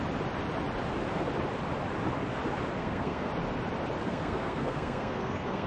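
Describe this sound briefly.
Mountain stream rushing over rocks in rough, fast rapids: a steady, even rush of water.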